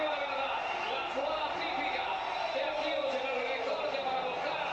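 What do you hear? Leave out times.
Football match TV broadcast.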